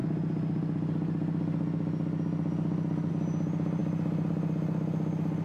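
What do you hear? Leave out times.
Kenworth's 600-horsepower Cummins diesel engine working at full power under heavy load, a loud, steady drone that holds one pitch without a gear change, heard from inside the cab.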